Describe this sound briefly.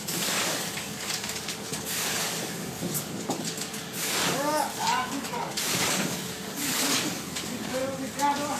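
Muffled voices of firefighters talking through breathing-apparatus face masks, broken by irregular short hisses and knocks, with a faint steady tone underneath.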